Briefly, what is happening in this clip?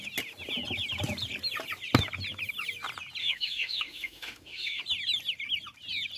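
A flock of hens clucking and chattering around a feeder: a dense, unbroken stream of short high calls.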